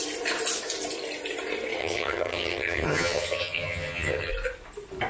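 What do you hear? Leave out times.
Bathroom tap running into a basin while water is splashed onto the face to rinse off shaving lather.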